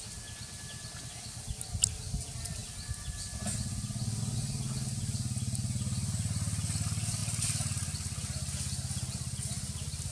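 A motor vehicle's engine running, a low rumble that grows louder about three and a half seconds in and holds until near the end.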